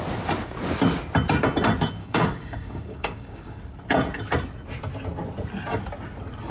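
Hand tools clicking and clanking on the car's sheet metal as a nut is worked into place: clusters of sharp ratchet-like clicks, with one loud clank about four seconds in.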